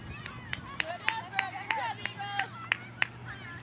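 Spectators' voices calling out from the sideline of an outdoor youth soccer game, with about ten sharp clicks scattered through and a steady low hum beneath.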